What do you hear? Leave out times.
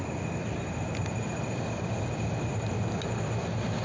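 Night insects, crickets, keeping up a steady high trill over a low, even rumble.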